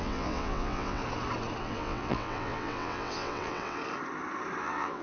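Motor of a 1/10-scale RC crawler truck whining as it creeps down a dirt slope, its pitch rising and falling with the throttle.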